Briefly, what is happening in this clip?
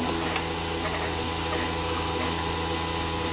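Nespresso Vertuo machine spinning the capsule as it brews, a steady motor whine with a hiss of coffee running into the cup.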